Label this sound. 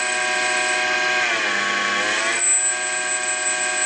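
CNC lathe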